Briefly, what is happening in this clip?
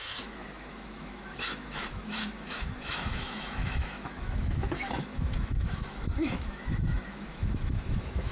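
A child blows up a latex balloon by mouth.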